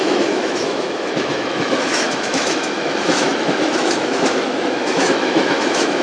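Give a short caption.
Container freight train hauled by a Siemens ES64 electric locomotive passing close by.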